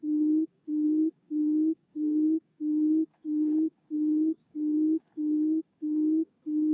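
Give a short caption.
Barred buttonquail's lure call.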